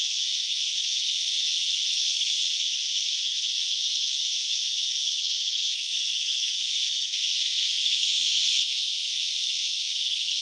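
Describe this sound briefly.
A steady, high-pitched chorus of insects, an even unbroken buzz with no pauses.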